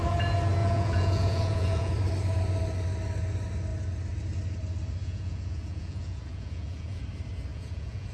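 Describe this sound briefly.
CSX freight train's autorack cars rolling past with a steady rumble.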